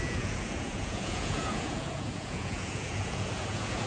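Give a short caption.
Small sea waves washing onto a pebble beach.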